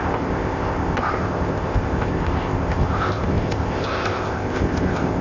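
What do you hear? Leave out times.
Steady low rumble of traffic on a steel bridge.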